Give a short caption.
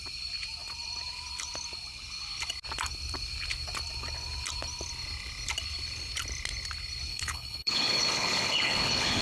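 Tropical forest ambience: frogs croaking over a steady high insect drone.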